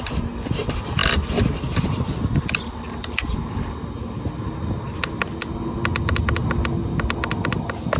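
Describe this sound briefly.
Plastic clicks and scrapes from handling a pistol-grip RC transmitter and turning its steering wheel.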